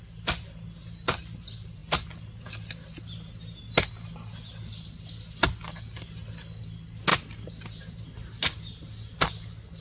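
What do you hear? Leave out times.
Hand hoe chopping into grassy soil, over and over.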